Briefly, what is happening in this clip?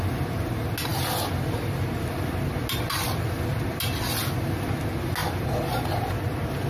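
Metal spatula scraping and clacking against a metal wok as shrimp in sauce are stir-fried.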